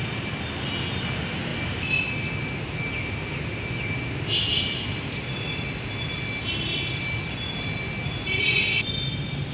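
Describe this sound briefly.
Steady city traffic hum from surrounding streets.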